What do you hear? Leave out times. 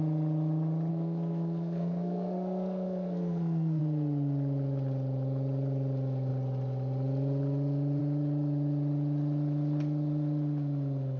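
Off-road 4x4's engine held at high revs under heavy load as the vehicle strains through deep mud. The pitch swells up and eases back a couple of times.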